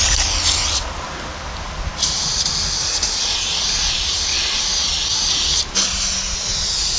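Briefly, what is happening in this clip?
Aerosol spray paint can hissing as lines are sprayed onto a wall.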